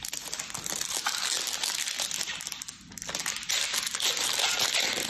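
Wrapper of a Panini Donruss Optic Fast Break trading-card pack crinkling and crackling as it is handled and torn open. The sound comes in two spells, with a short lull about two and a half seconds in.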